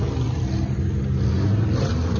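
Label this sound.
car engine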